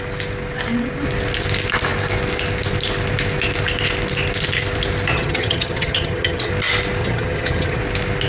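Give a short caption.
Hara bhara kababs deep-frying in hot oil in a kadhai, crackling and popping.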